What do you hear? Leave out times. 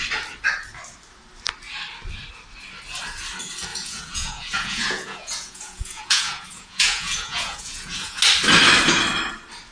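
A Parson Russell terrier excited by disco light spots, yapping and whimpering in short bursts.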